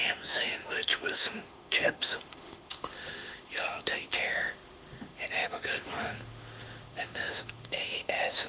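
A man whispering close to the microphone, in short breathy phrases with brief pauses.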